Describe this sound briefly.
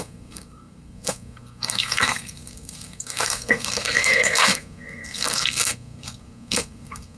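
Gray slime with foam balls mixed in, poked and kneaded by hand.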